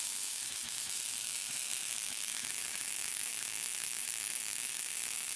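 Relay-buzzer ignition coil driver running: the relay chattering as it pulses an automotive ignition coil, which fires a continuous rapid stream of high-voltage sparks across a brass spark gap. It makes a steady, high-pitched sizzling crackle that cuts off suddenly at the end. The relay contacts are arcing hard; that much wear, the builder reckons, will burn them out in an hour or two.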